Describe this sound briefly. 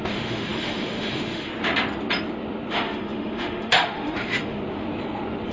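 Sharp clicks and knocks of steel tube and welding gear being handled while a steel table frame is set up for welding, over a steady hum.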